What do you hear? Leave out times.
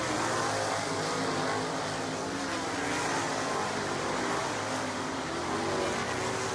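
Several winged sprint cars' 410 cubic-inch V8 engines running hot laps together, revving up and easing off over and over as the cars go through the turns and pass one another.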